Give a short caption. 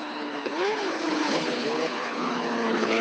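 Sport racing motorcycle engine running at low road speed and revving, its pitch rising and falling with the throttle.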